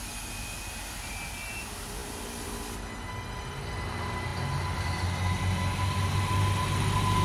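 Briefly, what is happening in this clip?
A 3000-class diesel railcar set running at a station platform.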